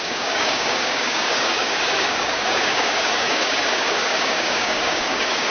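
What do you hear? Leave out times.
O scale toy electric trains running on tin-plate track close by: a steady clatter of metal wheels and motors.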